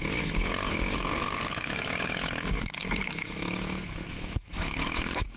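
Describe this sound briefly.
Dirt bike engine ridden hard on a trail, the revs climbing and falling repeatedly with the throttle and gear changes.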